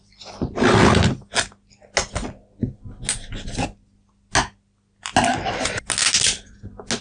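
A small cardboard retail box being handled and opened on a table: irregular scrapes, rustles and light taps of the packaging. There are longer rustles about half a second in and again near the end, with short clicks and knocks between them.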